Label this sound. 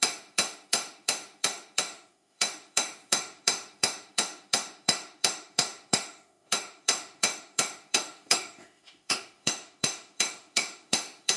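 hammer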